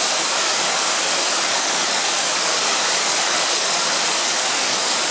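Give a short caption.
Mountain stream cascading down a small waterfall and over boulders.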